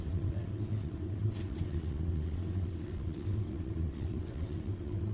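Interior noise of an Auckland AM class electric train: a steady low hum with a steady mid-pitched whine over it, and a few light clicks and rattles.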